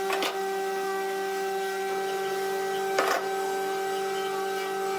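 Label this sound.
mallet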